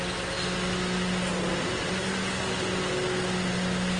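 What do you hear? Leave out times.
Rear-end loader refuse truck's engine and hydraulics running steadily with a low hum that swells a little at times, while the rear bin lifter tips a wheeled bin into the hopper.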